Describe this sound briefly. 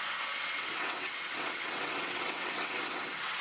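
Angle grinder with a grinding wheel grinding old welds off the steel frame rail and impact bar, a steady grinding hiss.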